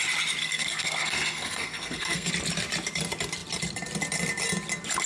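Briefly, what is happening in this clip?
Eggnog being whisked in a bowl.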